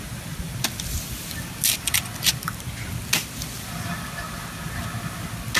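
A few faint, sharp taps and clicks spaced irregularly, the loudest a single sharp click near the end, over a low steady rumble.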